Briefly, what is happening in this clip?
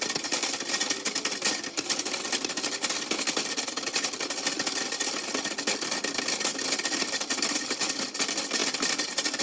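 Toy Tide washing machine running in its cardboard box: its small electric motor whirs under a fast, dense, steady rattle, the pitch wavering slightly.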